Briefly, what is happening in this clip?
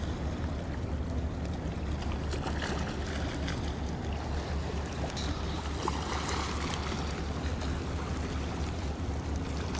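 Steady wind buffeting the microphone, with a low rumble, over sea waves washing against a stone breakwater.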